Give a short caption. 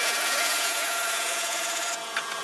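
Band saw running and cutting into wooden boards. There are several short cuts, with brief breaks where only the motor and blade hum is heard.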